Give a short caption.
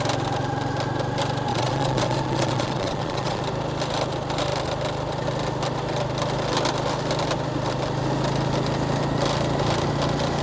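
A small engine running steadily at an even speed, with a low hum and a hiss of wind or road noise.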